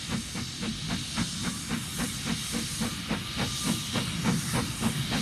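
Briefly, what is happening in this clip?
Narrow-gauge steam locomotive working towards the listener: a quick, even rhythm of exhaust chuffs that grows steadily louder.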